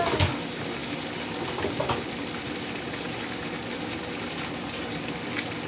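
Cube steaks frying in hot oil: a steady sizzle.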